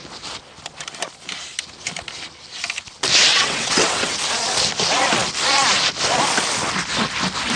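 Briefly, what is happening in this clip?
Scrubbing by hand: quick, repeated rubbing strokes on a surface during car detailing.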